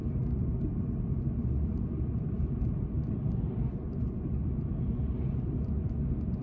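Steady low rumble of engine and tyre road noise inside the cabin of a moving car.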